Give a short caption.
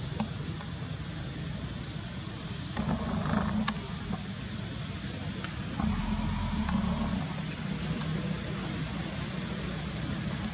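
Steady high-pitched shrill of an insect chorus (cicadas or crickets).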